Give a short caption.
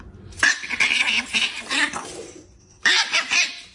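A person laughing in three short bursts.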